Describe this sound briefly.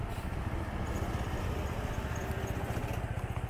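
Motorcycle engine running steadily at low speed, with a fast, even low pulse.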